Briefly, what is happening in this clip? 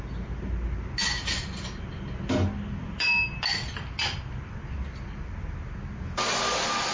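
Glass cups and dishes clinking as they are set down on a stainless steel dish rack over the sink: about six separate clinks, some with a brief ringing tone.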